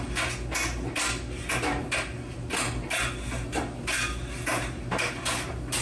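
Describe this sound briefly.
A laundry machine running.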